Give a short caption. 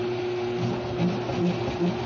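Scattered light clicks and taps as chips are brushed off a milling vise and tools are set down.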